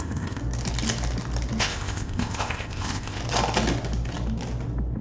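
Foil wrapper of a trading-card pack being torn open and crinkled by hand: a dense run of sharp crackles, loudest about one and a half seconds in.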